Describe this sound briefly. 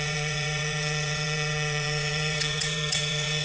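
Kiepe Diavel cordless hair clipper running, its 10,000-RPM motor giving a steady electric hum at one pitch.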